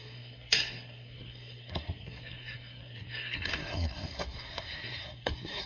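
Handling noise from a phone being moved about and set down: a few scattered knocks and clicks, the heaviest thumps about three and a half seconds in, over a steady low hum.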